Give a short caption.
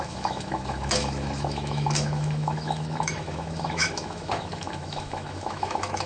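A metal fork stirring melting butter in a frying pan, clicking and scraping against the pan several times while the butter bubbles.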